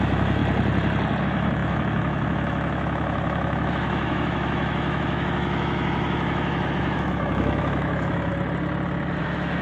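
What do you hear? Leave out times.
John Deere 5050D tractor's diesel engine running hard under load, pulling a trailer up a muddy slope with the front end lifting.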